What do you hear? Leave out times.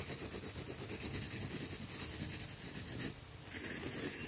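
Coloured pencil shading on paper: a faint scratchy rubbing that comes in stretches of strokes, swelling and fading.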